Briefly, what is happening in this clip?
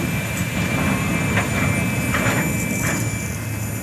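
Freight train of container flatcars rolling past, a steady rumble of wheels with repeated clicks over the rail joints.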